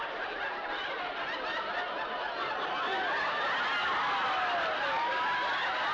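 Studio audience laughing continuously, many voices at once, swelling slightly in the second half.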